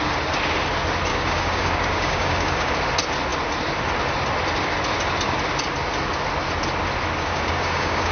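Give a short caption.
Roller conveyor of a pipe-handling line running as an insulated pipe rolls along it: a steady, loud mechanical noise with a low hum and a few light clicks.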